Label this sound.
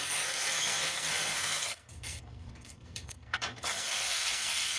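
air tool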